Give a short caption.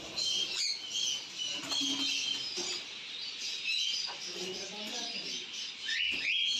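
Continuous chirping and chattering of many caged small parrots, budgerigars and cockatiels among them, in a breeding aviary: a dense layer of short high tweets.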